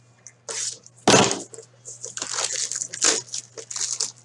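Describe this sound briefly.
Plastic shrink-wrap crinkling and tearing as it is stripped off a 2015-16 Upper Deck Series 1 hockey card box, in irregular crackly bursts.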